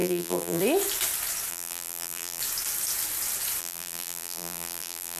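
Green chillies, cumin seeds and tamarind frying in hot oil in a kadai: a steady faint sizzling hiss with scattered small crackles.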